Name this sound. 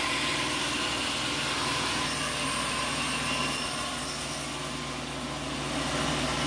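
sawmill engine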